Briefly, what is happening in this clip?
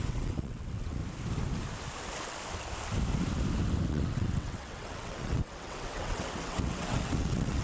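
Sea surf washing and breaking over a rocky shore.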